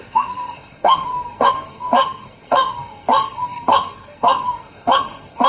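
White-breasted waterhen (dahuk) calling: a loud, harsh single note repeated nearly twice a second, about ten times in a steady rhythm after a brief pause at the start.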